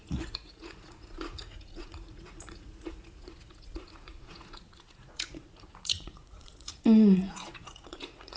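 A person chewing and biting food close to the microphone, with scattered sharp mouth clicks and a brief sound of the voice about six and a half seconds in.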